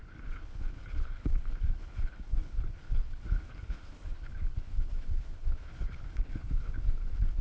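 Irregular dull low thumps and rumble, several a second, from footsteps and a camera microphone jostled while walking uphill over rough ground.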